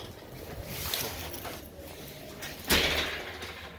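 A glass entrance door swinging shut with one sharp thud about three seconds in.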